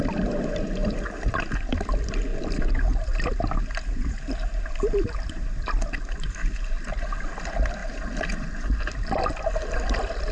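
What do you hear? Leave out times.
Muffled underwater sound picked up by a camera held beneath the sea surface: a steady wash of moving water, broken by many small clicks and a few louder knocks scattered through.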